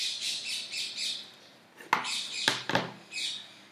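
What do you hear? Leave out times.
Birds chirping.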